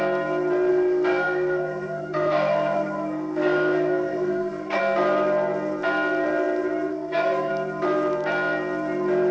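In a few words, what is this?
church bell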